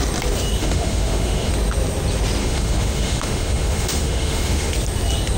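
Footsteps and a walking stick moving through dense garden undergrowth: soft rustling with a few sharp snaps and clicks of twigs. A faint high chirp repeats about once a second over a steady low rumble.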